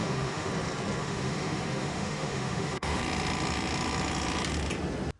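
Pittsburgh 2.5 CFM electric vacuum pump running steadily with a loud hum, pulling a vacuum on the car's air-conditioning system through manifold gauges. It stops abruptly near the end.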